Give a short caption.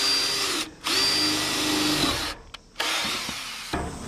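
Cordless drill with a hole saw cutting a hole through the galvanized steel wall of a stock tank.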